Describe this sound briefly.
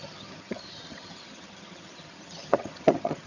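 Wooden rails of a log corral gate knocking as they are handled and slid by hand.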